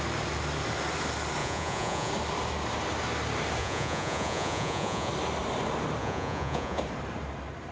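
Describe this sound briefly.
JR Shikoku 2000 series diesel tilting train passing close by, its diesel engines running with a steady low hum under the rumble of wheels on rail. The sound fades away as the last car goes by.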